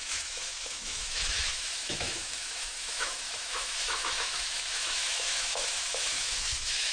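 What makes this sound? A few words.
wok frying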